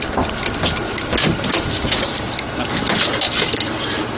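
Steady wind and boat-engine hiss on an offshore fishing boat, with scattered clicks and knocks from the rod and reel as a hooked mahi mahi is reeled down; the loudest knocks come about one and a half seconds in and again around three seconds.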